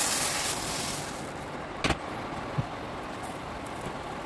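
Zucchini crepe batter sizzling in a buttered non-stick frying pan just after being poured, the hiss fading over the first second or so. A sharp click comes about two seconds in, followed by a faint tap.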